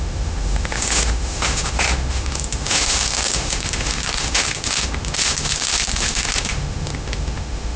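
Plastic packaging crinkling and rustling in irregular bursts as it is handled: a plastic bag holding a pair of sports socks.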